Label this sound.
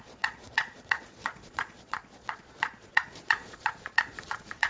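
hand pump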